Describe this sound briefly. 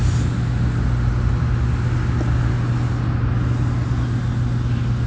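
Steady low hum over even background noise: ambient room tone with a constant low drone, like distant traffic or machinery.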